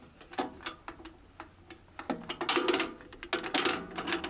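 Steel ammo can being handled and fitted on a tractor fender: a run of quick metallic clicks and clanks, sparse at first, then two busier bursts in the middle.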